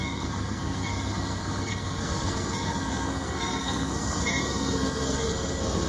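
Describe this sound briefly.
Amtrak GE P42DC diesel locomotive running as it pulls in along the platform.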